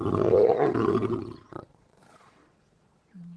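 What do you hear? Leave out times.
Lioness snarling and roaring in aggression at a male lion.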